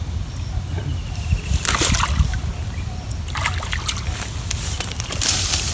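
Short sharp splashes and rustles as a hooked climbing perch is jerked out of the pond and onto the grassy bank. The loudest pair of sharp sounds comes a little before the end.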